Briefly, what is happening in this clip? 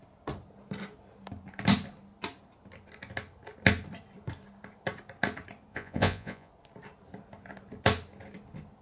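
K'nex plastic rods and connectors clicking as they are snapped together and knocked against a wooden tabletop, in scattered sharp clicks and taps, thicker in a couple of short flurries.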